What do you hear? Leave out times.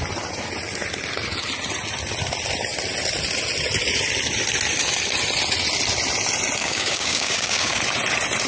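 Water gushing steadily from the outlet pipe of a Lorentz PS2-1800 solar deep-well pump and splashing onto the ground, the pump delivering a full flow.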